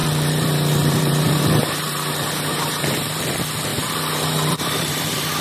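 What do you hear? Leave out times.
Engine of a Range Road 5032 portable bandsaw sawmill running steadily.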